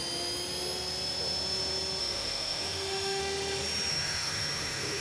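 E-flite Blade 400 RC electric helicopter hovering: a high electric motor and gear whine over the rotor blades, the whine rising slightly in pitch over the first couple of seconds, then holding steady.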